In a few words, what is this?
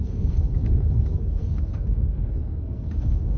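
car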